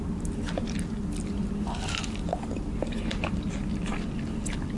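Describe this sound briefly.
Close-miked biting and chewing of fresh strawberries: wet, juicy mouth sounds with many small sharp clicks and smacks throughout.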